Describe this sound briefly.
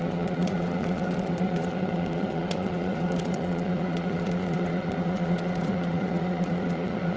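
Steady hum of a forge running, its blower or burner holding one pitch throughout. Scattered clicks and scrapes of metal being handled at the forge sound over it.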